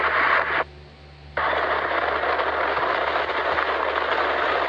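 Steady road and engine noise of a moving vehicle heard from inside, with a low hum underneath; it cuts out for under a second about a second in, then resumes.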